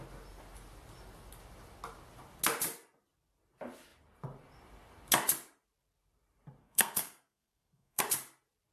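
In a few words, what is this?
nail gun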